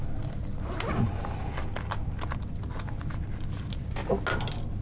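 Scattered knocks and clatters of objects being handled over a low steady hum, with one sharper, louder knock about four and a half seconds in.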